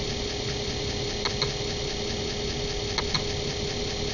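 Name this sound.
click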